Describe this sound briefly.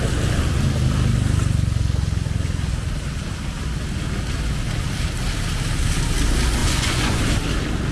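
City street traffic: vehicle engines running and passing.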